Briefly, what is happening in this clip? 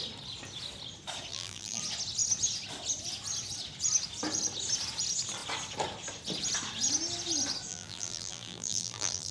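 Small birds chirping and twittering continuously in a busy chorus. Now and then there are short sharp crunches and snaps as goats tear and chew green fodder stalks from a metal bowl.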